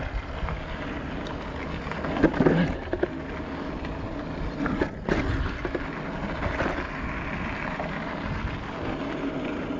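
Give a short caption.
E-bike tyres rolling and crunching over a rough dirt and gravel trail, with the bike rattling and knocking over bumps. Wind buffets the chest-mounted microphone, heaviest in the first part.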